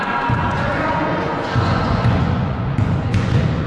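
A volleyball bouncing a few times on a gym floor, sharp knocks about half a second apart, with voices in the hall.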